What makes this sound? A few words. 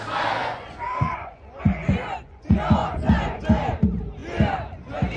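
group chant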